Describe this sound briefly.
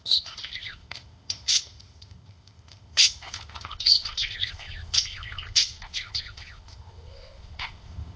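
Budgerigar chirping in short sharp calls.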